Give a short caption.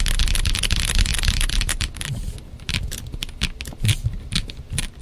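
Typing on a sound-dampened Kit Adam R2 Lego-brick mechanical keyboard with S² linear switches and OEM-profile PBT keycaps.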